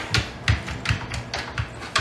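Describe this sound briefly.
Irregular wooden knocks and clicks as a dog climbs into an upright wooden feeding chair and its hinged tray is swung shut and latched, over a low steady hum.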